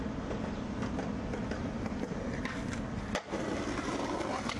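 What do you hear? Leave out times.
Skateboard wheels rolling hard over concrete and asphalt, loud and continuous, with now and then a sharp knock of the board, across a string of street-skating clips.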